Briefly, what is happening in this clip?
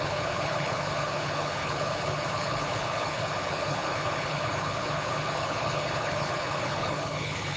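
Hot air rework gun blowing steadily, its fan giving a steady whine over the rush of air, as it heats a circuit board to desolder a faulty chip.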